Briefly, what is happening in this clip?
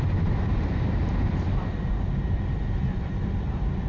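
Shinkansen train running at speed, heard from inside the passenger car: a steady low rumble and rush of running noise with faint high whining tones above it.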